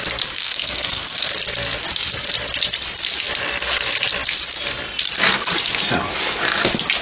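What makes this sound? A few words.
hose water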